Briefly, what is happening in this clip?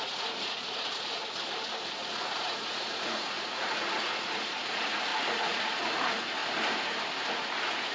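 Electric-motor-driven industrial wood chipper (Kenobi 500EB) running and chipping wood, a dense steady crackle and rattle of chips over the steady hum of the motor and conveyors.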